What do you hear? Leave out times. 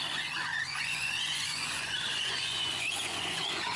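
Several large-scale radio-controlled off-road trucks running on a dirt track. Their motors and gears give a high, overlapping whine that rises and falls in pitch as the cars speed up and slow down.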